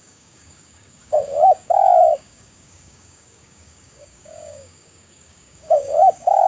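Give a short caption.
Spotted dove cooing.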